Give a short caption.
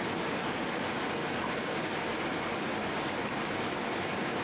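Steady rush of running water in a fish-rearing tank, unchanging throughout.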